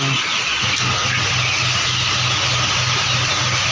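A low mechanical hum that pulses about three times a second, with a brood of chicks peeping faintly above it.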